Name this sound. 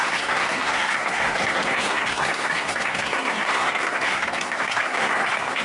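audience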